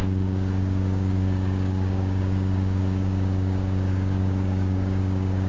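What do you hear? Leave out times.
Steady low electrical hum from the church's sound system, an unchanging buzz.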